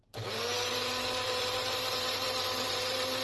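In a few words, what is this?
blender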